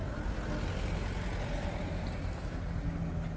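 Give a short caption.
Road traffic.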